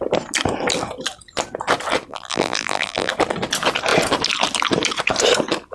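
Close-up chewing and biting: wet mouth sounds of a person eating, broken by many short, sharp crunchy clicks that come thicker about halfway through.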